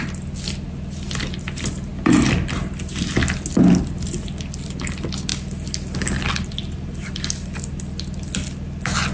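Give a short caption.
Wooden spoon stirring chopped strawberries and soft white cheese in a stainless steel bowl: soft wet squelching with scattered knocks of the spoon against the bowl, over a faint steady low hum.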